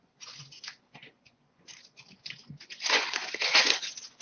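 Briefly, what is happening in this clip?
Plastic wrapper of a 2016-17 Upper Deck SP Authentic hockey card pack crinkling in the hands in a few short rustles.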